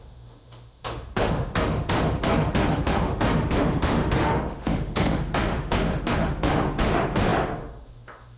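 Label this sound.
hammer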